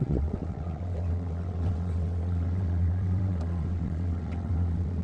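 Small river boat's motor running steadily at cruising speed, a low even hum.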